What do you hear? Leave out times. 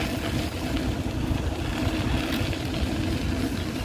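City street ambience.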